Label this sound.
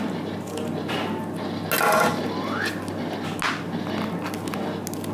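scissors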